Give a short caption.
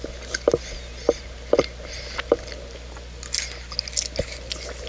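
A person chewing a crunchy chip.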